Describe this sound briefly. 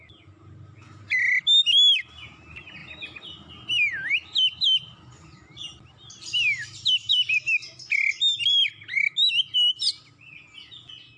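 Oriental magpie-robin singing.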